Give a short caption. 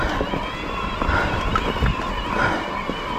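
Mountain bike rolling over a rough trail: a steady rumble of tyres and wind on the camera mic, with short knocks and rattles.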